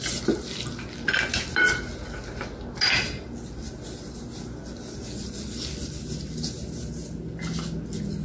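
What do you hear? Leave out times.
Gloved hands rubbing salt over a raw whole chicken on a ceramic platter, a soft handling sound broken by a few sharp clinks of dishware.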